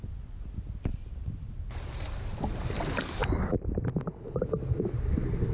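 Wind rumbling on the camera microphone, then from about two seconds in water splashing and sloshing around the camera with sharp clicks. Just before the four-second mark the sound suddenly goes dull as the camera dips underwater, leaving a muffled rumble and a few knocks.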